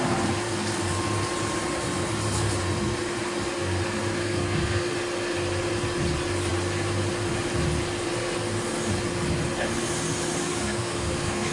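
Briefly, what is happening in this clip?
CNC milling machine running a drilling program with a quarter-inch bit under flood coolant from a spindle-mounted coolant ring: a steady machine hum with a constant tone over the hiss of coolant spray, starting abruptly.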